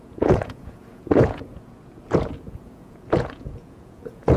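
A person gulping a drink down from a glass close to the microphone: five loud swallows, about one a second.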